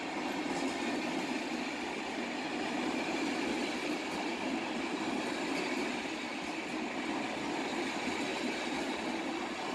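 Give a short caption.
Coaches of a departing passenger train rolling past as it pulls out, a steady rumble and clatter of wheels on rails.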